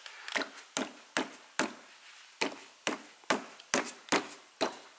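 About a dozen sharp knocks on a 2006 Dodge Charger Daytona's automatic transmission oil pan, each with a short ring. Struck like this, the pan answers with a hollow 'bul, bul, bul', like a rumbling stomach.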